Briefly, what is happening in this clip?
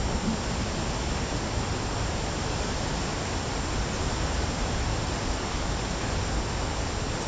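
Steady, even hiss of outdoor night ambience, with no distinct thunderclap.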